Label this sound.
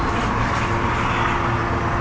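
bird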